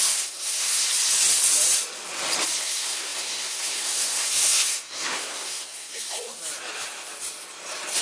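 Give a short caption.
Oxy-acetylene cutting torch hissing steadily as its flame melts through a hard drive's metal casing, throwing sparks.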